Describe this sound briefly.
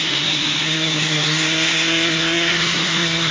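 Super Farm class pulling tractor's turbocharged diesel engine at full throttle under load.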